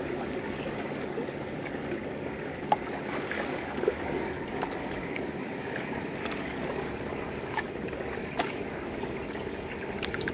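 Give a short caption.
Water lapping and gurgling gently around moored sailing boats, with scattered light clicks and knocks.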